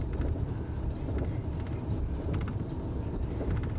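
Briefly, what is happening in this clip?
Steady low rumble inside a coach bus cabin as the bus runs, with faint clicks and rattles here and there.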